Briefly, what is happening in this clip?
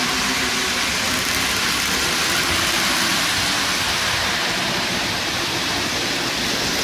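N gauge model trains running on the layout's track: a steady whirr of small locomotive motors and metal wheels on rail.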